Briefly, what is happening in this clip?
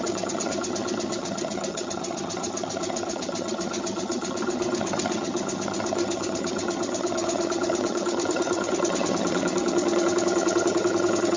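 Burnac Vulcan model steam engine running steadily under steam, with a rapid, even beat.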